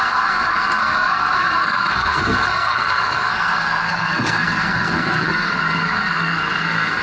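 HO scale model train running on the layout: a steady mechanical hum, with a few light clicks partway through.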